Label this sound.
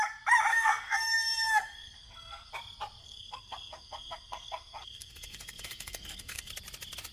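rooster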